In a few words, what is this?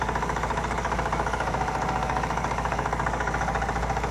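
boat engine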